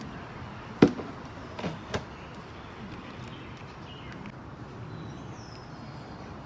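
Handling noise as things are moved about: one sharp knock about half a second in, then two lighter knocks about a second later.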